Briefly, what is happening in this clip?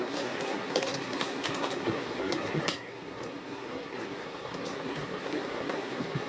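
People eating instant noodles with forks.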